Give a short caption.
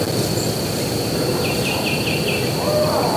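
Woodland ambience: a steady high, thin insect-like drone.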